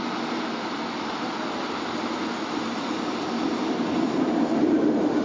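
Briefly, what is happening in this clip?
Passenger train hauled by a MÁV V43 'Szili' electric locomotive rolling into the station.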